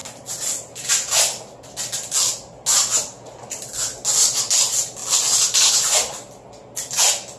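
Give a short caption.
Adhesive tape being pulled off the roll in repeated short, hissy rips at an uneven pace as it is wound around a PVC pipe, with rubbing and handling noise in between.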